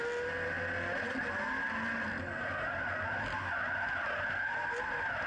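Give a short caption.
Turbocharged SR20DET four-cylinder of a Nissan 180SX drift car, heard from inside the cabin, revving up and down through a drift run over steady tyre squeal.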